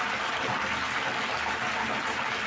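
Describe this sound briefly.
Trevally (talakitok) fillet deep-frying in a wok of hot oil: a steady, even sizzle that holds unchanged throughout.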